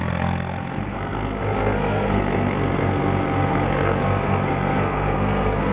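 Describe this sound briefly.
Fiat 480 tractor's diesel engine running steadily at working speed, driving a wheat thresher through its PTO shaft, with black exhaust smoke showing it is under heavy load.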